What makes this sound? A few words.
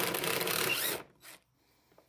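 impact driver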